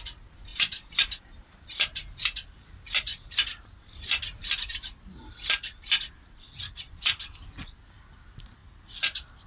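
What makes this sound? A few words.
sheep shears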